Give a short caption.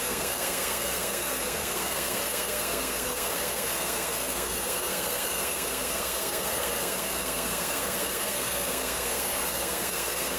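Concept2 SkiErg's air-resistance flywheel whirring steadily.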